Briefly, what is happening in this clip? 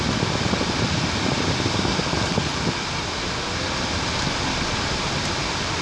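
Car interior noise while driving slowly: the engine and tyres rumbling over a cobblestone street.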